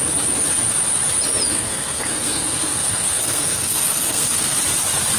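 Insects, likely crickets, droning in a steady high-pitched trill, with a couple of faint short bird chirps in the first two seconds.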